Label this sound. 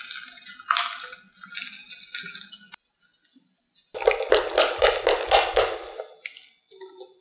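whisk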